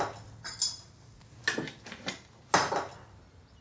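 Metal and glass kitchenware being handled on a counter: the parts of a stovetop moka pot and a glass coffee jar knocked and clinked down, about five sharp clinks over the first three seconds, then quieter.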